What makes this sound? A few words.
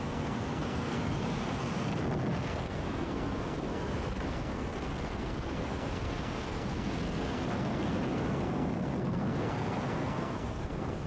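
engine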